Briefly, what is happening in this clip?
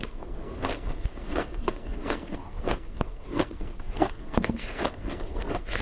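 Close-miked crunching and chewing of frozen shaved ice coated in matcha and milk powder: a dense, unbroken run of crisp crunches.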